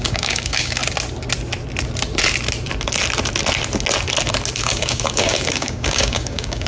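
Plastic wrapper of a trading card pack crinkling as it is opened and handled: a steady run of irregular sharp crackles.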